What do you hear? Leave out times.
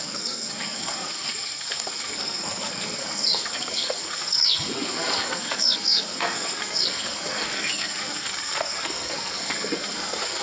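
African forest elephants sloshing and splashing through a shallow muddy pool, over a steady high insect drone.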